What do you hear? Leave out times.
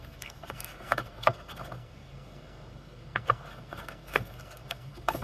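Hands unpacking an iPhone box: irregular clicks, taps and crinkles of plastic wrap, the cardboard box and its inner tray, with a low steady hum underneath.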